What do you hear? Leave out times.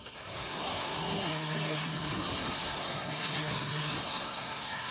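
Chainsaw running at high revs while cutting wood, its engine note shifting as the load changes.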